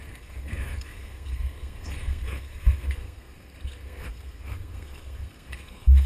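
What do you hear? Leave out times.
Wind buffeting a helmet-mounted camera's microphone.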